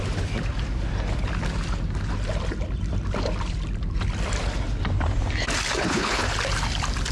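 A rig, a small shark, thrashing at the surface at the wharf's edge as it is grabbed by hand, with a sudden loud burst of splashing about three-quarters of the way in. Before that there is only a steady low background.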